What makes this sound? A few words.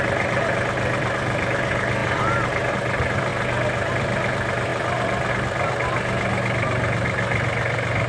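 tractor engine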